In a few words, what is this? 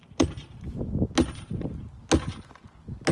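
hammer and chisel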